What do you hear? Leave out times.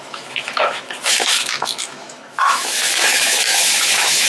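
Close-up eating sounds: biting into and chewing a toasted sandwich, with small crackles and clicks from the crust and its paper wrapper.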